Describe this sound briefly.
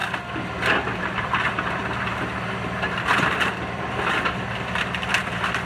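Excavator engine running steadily.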